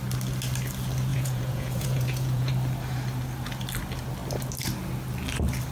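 A person biting into and chewing a mouthful of a large French tacos, a grilled flour wrap filled with meats and fries, with small wet mouth clicks and smacks. A soft thump about five and a half seconds in.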